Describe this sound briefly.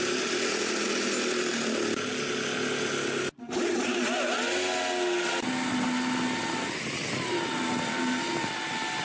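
Corded electric drill boring into a pine post with a long wood bit.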